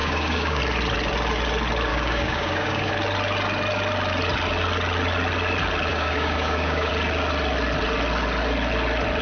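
Engine of a small Valpadana articulated tractor running steadily as it drives up a dirt track, its low pitch shifting a few times through the climb.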